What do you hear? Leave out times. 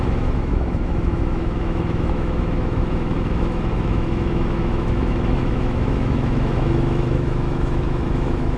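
Ducati Multistrada motorcycle engine running on a gravel track, its pitch shifting as the throttle opens and closes, over a heavy rumble of tyres on the loose dirt surface.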